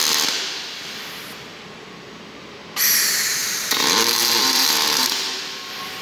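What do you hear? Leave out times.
Robotic welding torch making two short welds.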